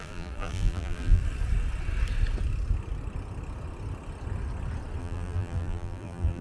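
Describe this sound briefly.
Wind rumbling on the microphone of a moving bicycle along a street.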